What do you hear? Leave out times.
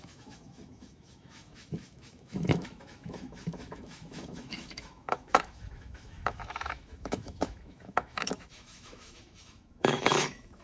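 Metal hand tools and parts of a Makita M2400B cut-off saw clicking, knocking and scraping as the saw is taken apart, with a gear puller working the cooling fan off the motor's armature shaft.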